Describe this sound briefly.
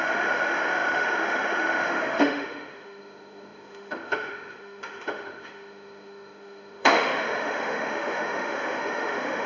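Deckel FP3 milling machine running in four separate stretches, its gears and motor making a steady mechanical noise.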